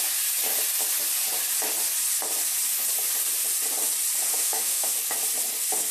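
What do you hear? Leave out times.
Chopped tomatoes, onion and garlic sizzling in hot oil in an aluminium kadai, with a steady hiss. A wooden spatula stirs them, scraping and knocking against the pan in many short, irregular strokes.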